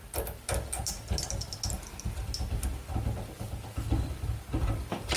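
Light metallic clicks and knocks as the rotor of a Nissan TD42 alternator is worked out of its housing and stator, over a low rumble, with a louder knock that rings briefly near the end.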